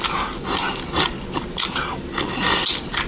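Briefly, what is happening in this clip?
A person biting and chewing chicken wings, with irregular sharp crunches as the meat is gnawed off the bone.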